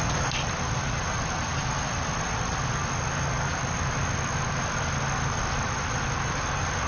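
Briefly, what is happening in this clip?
A steady, high-pitched insect chorus trilling without a break, over a low steady hum.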